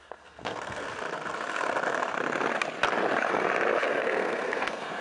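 Skateboard wheels rolling over brick paving, a steady rumble that builds up about half a second in, with a few sharp clicks.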